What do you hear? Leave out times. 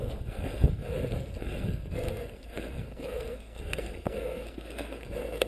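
Cross-country skis and poles working on a snowy trail in a steady, rhythmic stride, with a regular beat of swishes and pole clicks.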